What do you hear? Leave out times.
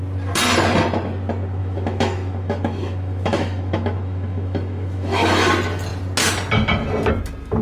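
Metal workshop machine sounds in turn.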